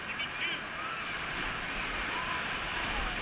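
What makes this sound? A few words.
river rapids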